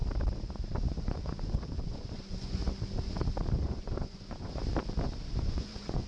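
Wind buffeting the microphone on a banana boat towed at speed, with water rushing and splashing around it and the tow boat's engine running faintly underneath.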